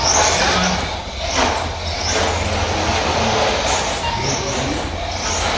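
Xray X12 1/12-scale electric RC pan car lapping a carpet track: its brushless motor gives a high whine that swells and fades several times as the car passes close and drives away.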